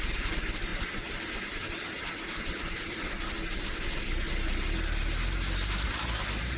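Airliner cabin noise while taxiing: a steady hiss over the low rumble of the jet engines, with a faint steady hum. The low rumble drops away briefly around one to two seconds in.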